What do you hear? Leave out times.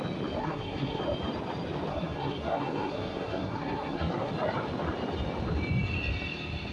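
Honda motorcycle's engine running steadily at cruising speed on the open road, with heavy wind buffeting on the microphone and tyre noise.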